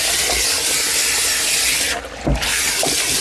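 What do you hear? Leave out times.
Salon shampoo-basin hand sprayer running over hair, a steady hiss of water splashing on the head and basin as the hair is rinsed, here washing out the magic-straight softening solution.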